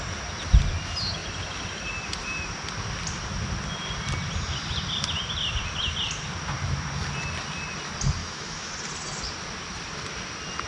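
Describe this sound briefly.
Outdoor garden ambience: birds chirping on and off over a steady high-pitched insect drone.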